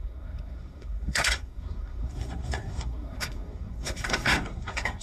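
Computer parts being handled by hand: a sharp knock about a second in, then scattered clicks and rattles of plastic and metal. A louder clatter follows near the end as the cooling fans and their wires are pulled from the metal tower case.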